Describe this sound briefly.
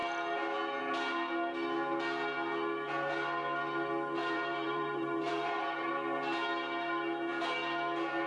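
Church bells of St. Trinitatis ringing together in a continuous peal, their strokes overlapping in a steady, even rhythm over the lingering hum of their tones.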